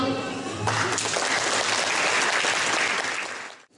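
Audience applauding, starting about a second in after a sentence of speech and cutting off suddenly near the end.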